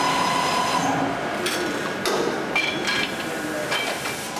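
Galdabini PAS50 straightening press line handling steel truck axle shafts. A steady machine whine stops about a second in. Several metallic clanks and knocks follow, some with a brief ringing, as the shafts are moved through the machine.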